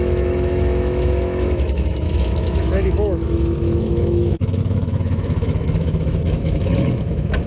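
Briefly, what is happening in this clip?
1966 Chevelle's engine running at the drag strip starting line.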